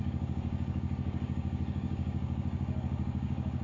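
A close engine running steadily with a fast, even thudding beat.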